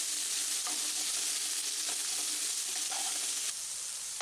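Sliced onions sizzling in hot oil in a nonstick wok as they fry to light brown, stirred with a wooden spatula that scrapes the pan now and then. Near the end the sizzle drops suddenly and a single knock follows.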